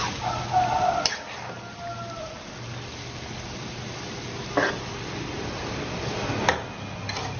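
A metal spatula stirs and scrapes a stir-fry of green beans and chicken skin in a non-stick wok, with the food sizzling. Several sharp scrapes of the spatula against the pan are spread through it.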